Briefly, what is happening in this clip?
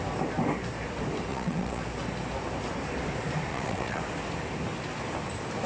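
Tobu Tojo Line electric commuter train running at about 80 km/h, heard from inside the carriage: a steady low rumble of wheels on rail.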